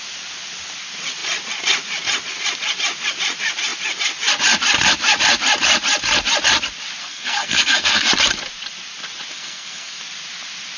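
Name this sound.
hand saw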